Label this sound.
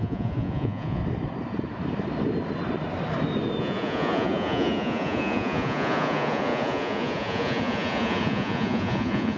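diesel train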